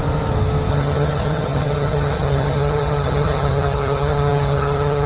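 Small drone's electric motors and propellers whining steadily as it flies, picked up by its onboard camera. The hum holds one steady pitch with overtones, dipping slightly just after the start, over a low rumble.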